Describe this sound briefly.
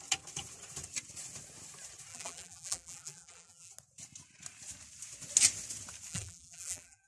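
Fancy pigeons cooing in their cages among scattered clicks and rustling.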